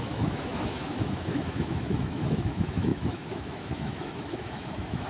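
Sea surf washing and breaking over a rocky reef, with wind buffeting the microphone in a steady low rumble.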